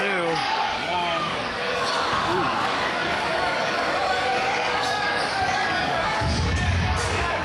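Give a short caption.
Basketball game in a large gym: a ball bouncing on the hardwood court under the constant chatter and calls of a crowd of spectators, echoing in the hall.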